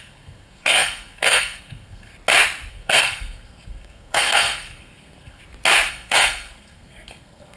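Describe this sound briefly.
Pistol shots in a practical-shooting course of fire.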